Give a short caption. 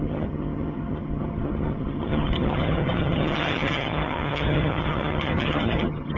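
Road and engine noise of a moving car heard from inside through a dashcam microphone.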